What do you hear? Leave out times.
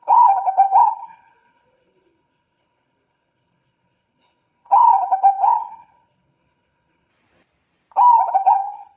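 Zebra dove (perkutut) singing.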